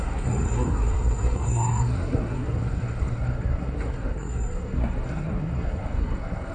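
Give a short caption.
Heavy Mack diesel truck engines running under load.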